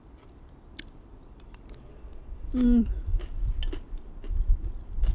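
Someone eating close to the microphone: a few light cutlery clicks against a bowl. About two and a half seconds in comes a brief hummed 'mm', then chewing with irregular low thumps and clicks.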